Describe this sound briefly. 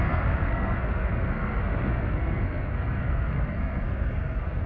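Boeing 777 freighter's twin GE90 turbofan engines at takeoff thrust as it climbs away. A deep, steady rumble that slowly fades.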